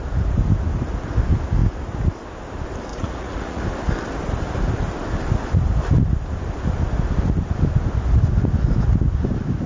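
Wind buffeting the camera microphone in uneven gusts, a low rumbling noise, with leaves rustling in the trees.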